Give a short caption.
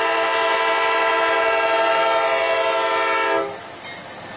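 Freight locomotive's multi-note air horn sounding a string of blasts for the road crossing: a long blast, a short one, a broken run of long and short blasts.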